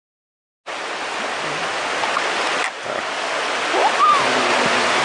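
Silence for about a second, then fast river water rushing steadily over a shallow riffle. A sharp click comes about halfway through, and a short high call rises and falls near the end.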